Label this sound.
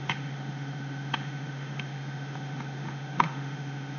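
handling clicks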